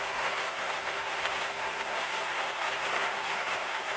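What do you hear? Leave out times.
Steady in-flight noise of a jet at high-altitude cruise: an even rush of airflow with a constant hum underneath.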